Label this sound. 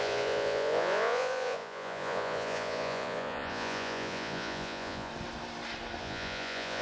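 snowmobile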